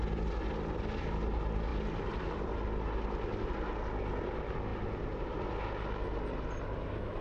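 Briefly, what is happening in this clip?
A pair of Bell UH-1H Huey helicopters flying by, the two-bladed main rotors beating in a fast, even thump over the steady drone of their single turboshaft engines.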